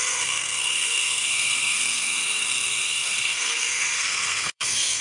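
Handheld electric angle grinder cutting through a small piece of steel plate: a steady, loud high-pitched whine with grinding hiss. The sound drops out for a split second near the end.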